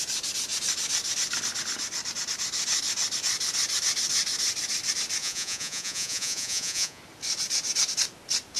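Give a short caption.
Scotch-Brite abrasive pad scrubbed quickly back and forth by hand across the rear face of a Studebaker V8 engine block, a final cleaning of the bell-housing mounting surface after deburring so the bell housing fits flat.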